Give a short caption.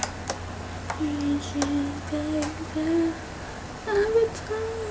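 A girl humming a tune softly with her mouth closed.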